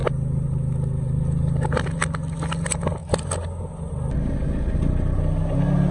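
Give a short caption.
A car tyre crushing popcorn.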